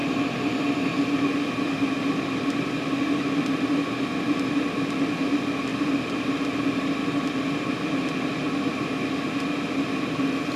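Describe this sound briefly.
Diesel air heater running steadily at high output, its combustion-air blower and burner giving an even whirring hum with a constant low drone. It is being over-fuelled, rich enough to make soot and black smoke.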